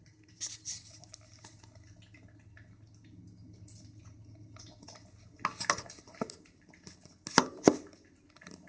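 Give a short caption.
Boston terrier puppy eating from her food bowl: irregular clicks and clinks of food and teeth against the bowl, coming in scattered clusters.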